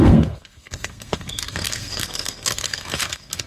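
Plastic retail bag of a USB-C to HDMI adapter crinkling and rustling as it is handled and opened, with a dense run of irregular crackles. It opens with a loud half-second burst of handling noise.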